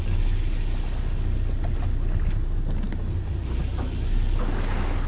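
Fishing boat's engine running, a steady low rumble, with a brief hissing rush about four and a half seconds in.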